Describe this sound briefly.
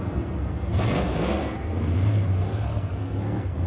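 NASCAR Cup Series stock cars' V8 engines running loud on the track.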